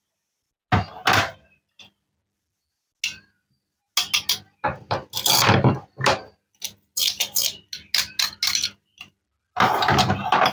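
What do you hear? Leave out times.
Plastic toy fruit and vegetable pieces being handled: short clusters of clicks, knocks and rattling clatter as they are picked up, knocked together and set down on a wooden toy cutting board, with silent gaps between the bursts.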